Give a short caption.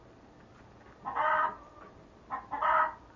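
A chicken calling over and over.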